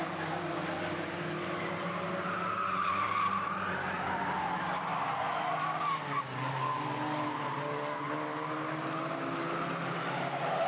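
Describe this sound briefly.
A pack of bangerstox racing cars running hard around an oval, several engines revving over one another with tyres skidding through the bend.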